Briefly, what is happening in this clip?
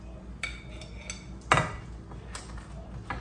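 Spatula knocking and scraping in a frying pan as crab pieces are lifted out: scattered light taps and clinks.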